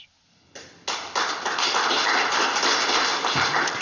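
Audience applauding, starting about a second in after a brief silence and going on steadily as many overlapping claps.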